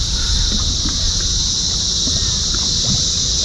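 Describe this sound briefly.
Steady, high-pitched insect chorus from the surrounding bush, over a low rumble of wind and water.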